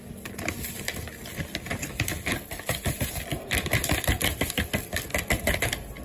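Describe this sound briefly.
Powdered laundry detergent pouring into a glass jar.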